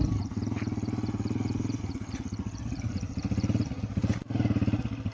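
A 125 cc motorcycle's engine running as the bike rides slowly up, with a steady, even beat; after a short break about four seconds in it carries on at the same even beat, idling.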